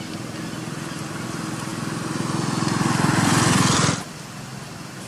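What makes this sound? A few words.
buzz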